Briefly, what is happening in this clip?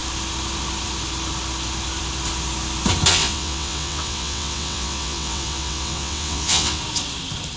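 Mack MR garbage truck engine running at raised revs, with three sharp loud bangs as wheeled trash carts are tipped and knocked against the rear-loader hopper.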